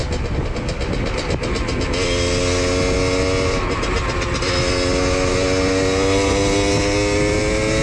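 Beta RR 50 enduro's 50cc two-stroke engine running under way, its pitch climbing slowly with a short dip about three and a half seconds in, under constant wind rush on the microphone.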